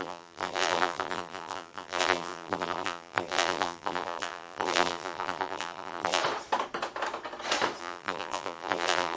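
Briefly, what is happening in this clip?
Table tennis rally.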